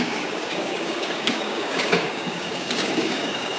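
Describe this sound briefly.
Automatic rotary blister sealing machine running: a steady mechanical clatter broken by frequent sharp clanks as the indexing table and sealing presses cycle. A high whine comes and goes several times.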